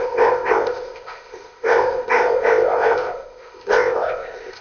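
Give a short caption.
A dog barking repeatedly in quick runs of short barks.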